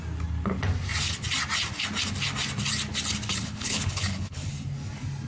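Quick back-and-forth scrubbing strokes of a small hand-held block over a planed pine board, about four or five strokes a second for a few seconds, over a low steady hum.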